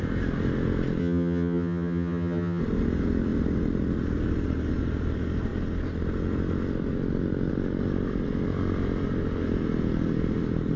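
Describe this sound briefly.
Small-displacement motorcycle engine running at road speed, its pitch rising and falling a few times with throttle and gear changes.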